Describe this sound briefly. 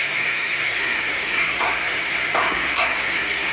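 Split firewood clattering, a quick run of wooden knocks and clicks.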